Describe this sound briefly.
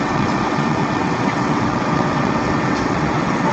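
Truck-mounted concrete boom pump's engine running steadily at constant speed while the boom is worked, with a few faint clicks.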